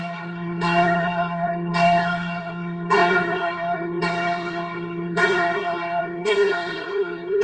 Rue de l'Église, Longny les Villages, France - Longny-au-Perche au Perche - Église St-Martin
Longny-au-Perche au Perche (Orne)
Église St-Martin
volée cloche 1 (haut)
France métropolitaine, France, 20 February 2020